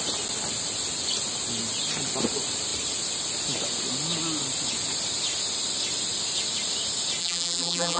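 Steady, high-pitched chorus of forest insects, shrilling without a break, with a few faint snatches of voices now and then.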